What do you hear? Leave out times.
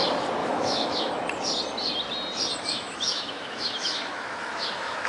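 Small birds chirping repeatedly over a steady noise that slowly fades.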